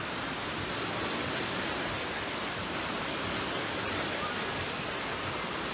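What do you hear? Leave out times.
Wave pool water churning and breaking in the shallows, a steady rush of surf with faint voices of swimmers underneath.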